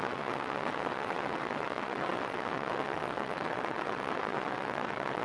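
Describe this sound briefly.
Steady rain falling on open floodwater.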